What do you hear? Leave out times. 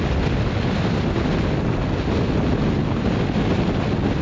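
Steady rushing wind noise on the microphone mixed with the road noise of a car driving at highway speed, deep and even, with no change throughout.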